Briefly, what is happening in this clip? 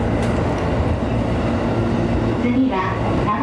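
JR East E233 series electric train heard from the cab as it runs slowly along the track: a steady rumble with a constant low hum and a few faint clicks.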